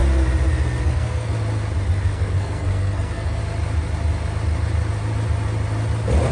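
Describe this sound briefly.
2020 Suzuki GSX-R750's inline-four engine idling through its stock exhaust just after a cold start.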